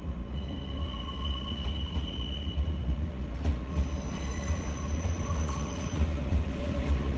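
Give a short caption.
NS VIRM double-deck electric train rolling slowly along the track, growing steadily louder as it comes close and passes.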